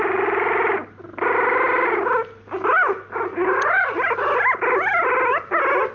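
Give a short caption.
A litter of young Jack Russell Terrier puppies whimpering and squealing: many short high cries overlapping in quick succession.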